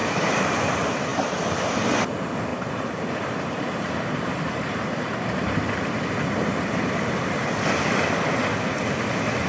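Small sea waves breaking and washing up a sandy beach: a steady surf hiss that swells gently twice as waves come in.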